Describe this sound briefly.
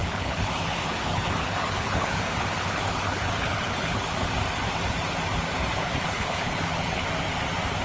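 A homemade magnet-coupled machine running: its 12 V DC electric motors and spinning magnet wheels and shafts make a steady mechanical running sound with a low, even hum.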